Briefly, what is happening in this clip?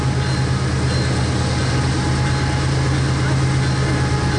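Metrolink commuter train approaching slowly, its diesel locomotive running with a steady low drone.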